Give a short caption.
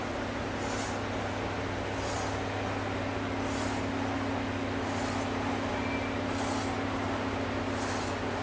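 Steady hum and hiss of background noise.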